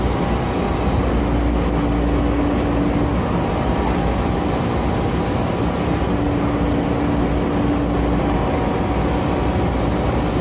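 SEPTA Market-Frankford Line train running with a steady low rumble, and a steady hum that drops out twice for a few seconds.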